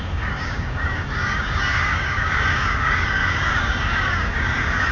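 A flock of birds calling together, many short overlapping calls forming a dense chattering chorus that grows fuller about a second in.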